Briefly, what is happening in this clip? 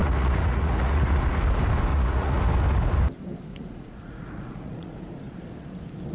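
Loud wind rushing and buffeting on the microphone.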